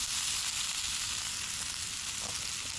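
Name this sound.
frying pan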